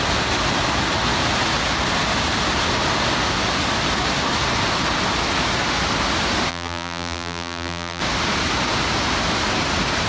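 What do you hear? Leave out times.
Nachi Falls, a tall single-drop waterfall, giving a steady, even rushing noise of falling water.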